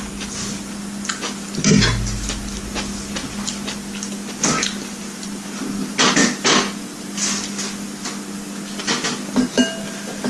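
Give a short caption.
Metal spoon clinking and scraping now and then against ceramic bowls and a plate as a person eats.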